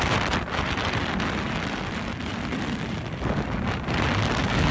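Hurricane wind buffeting the microphone in a steady low rumble over the rush of storm surf breaking against a seawall.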